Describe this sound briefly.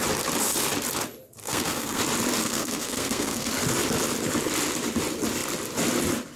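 Plastic courier mailer bag crinkling and rustling as it is opened by hand and a cardboard box is pulled out of it.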